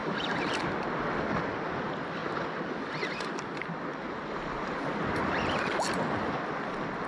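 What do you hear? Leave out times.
Shallow sea water washing and lapping, with a steady rushing noise, broken by a few short clicks and rustles.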